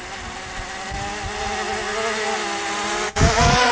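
DJI Mavic Mini drone's propellers buzzing as it is flown back by hand, the pitch wavering as the motors struggle against strong wind. It cuts out briefly just over three seconds in and comes back louder.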